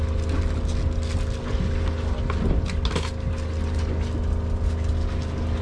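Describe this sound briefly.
Boat's outboard motor idling steadily.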